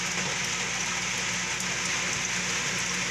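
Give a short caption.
Steady aquarium running noise: a pump's low hum under a continuous hiss of water splashing and bubbling at the surface.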